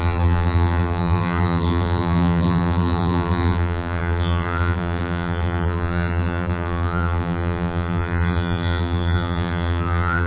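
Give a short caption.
Birds calling and chirping over a steady low city rumble.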